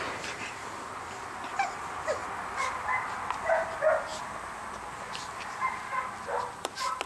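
Rough collie puppy giving a few brief yips and whimpers as it plays, over a steady hiss, with a few sharp clicks near the end.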